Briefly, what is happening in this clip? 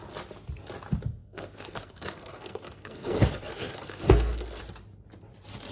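Baking parchment crinkling and rustling as a baked pie is lifted out of its metal baking tin.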